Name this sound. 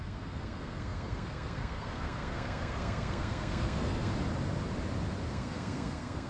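ocean waves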